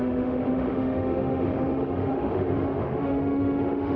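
London Underground 1967 Tube Stock train running, heard from inside the carriage: a steady, loud rumble and rattle of wheels on rail, with a steady whine that steps slightly higher in pitch about three seconds in.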